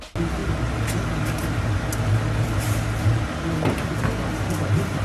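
A steady low engine hum with a single sharp click about four seconds in.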